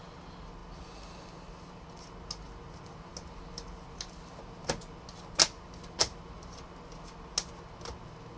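Basketball trading cards being handled at a table: a scattered series of sharp snaps and taps as cards are flicked through and set down, the loudest a little past halfway, over a faint steady hum.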